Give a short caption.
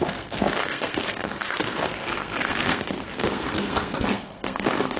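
White packaging wrap around a large parcel being cut and torn open by hand: a continuous crinkling, crackling rustle with many short crackles.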